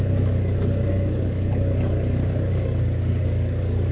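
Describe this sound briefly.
ATV engine running under way along a rough trail, its note rising and falling a little with the throttle.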